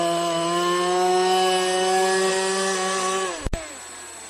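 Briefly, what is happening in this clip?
Small motor and propeller of a radio-controlled airboat running continuously, its pitch rising and falling several times as the throttle is opened and eased off.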